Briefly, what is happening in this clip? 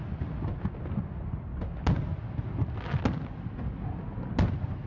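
Fireworks display: a dense, continuous low rumble of bursts.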